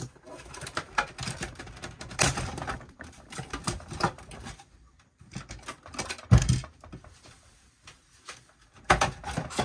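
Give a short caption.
Plastic casing of an APC Back-UPS 1400 being handled as its top cover is worked loose: irregular plastic clicks, knocks and scrapes.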